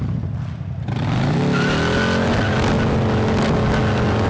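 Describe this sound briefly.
Harley-Davidson V-twin motorcycle engine with a Jekill & Hyde valve exhaust, revving as the bike rides up.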